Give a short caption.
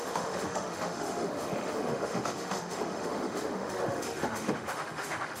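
Vintage passenger carriages of a steam train rolling past, wheels clicking over the rail joints as the train moves away.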